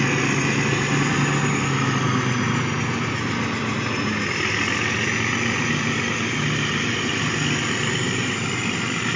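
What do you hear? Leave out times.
Diesel engine of an old motor grader running as the machine drives slowly, swelling in loudness a few times. A thin high whistle rises and falls with it, the turbocharger whistle.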